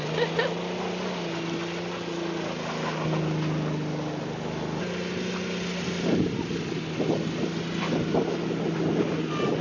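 Ford Explorer's V6 engine held at high revs while the SUV spins donuts in snow, its pitch stepping up and down as the throttle is worked. From about six seconds in, a rough crackling noise runs under the engine.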